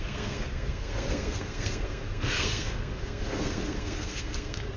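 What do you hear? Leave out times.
Gloved hands pressing, rubbing and squeezing crunchy Nexo powder: soft crackling crunches and rustling swishes as the packed powder gives way and crumbles, with a few louder crunches, over a steady low rumble.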